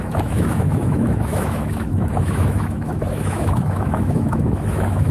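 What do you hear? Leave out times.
Wind buffeting the microphone over water sloshing and splashing along an inflatable packraft's hull as it is paddled.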